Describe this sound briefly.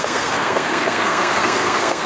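Freight train of ethanol tank cars rolling past close by: a steady rumble of steel wheels on rail, with scattered clicks and clatter as the wheels cross the rail joints.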